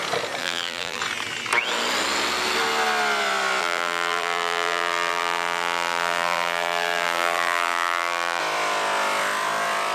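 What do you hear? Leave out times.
Makita angle grinder with a buff loaded with cutting compound, polishing the aluminium outer lip of a truck drive wheel.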